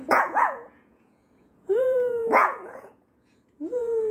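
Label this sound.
dog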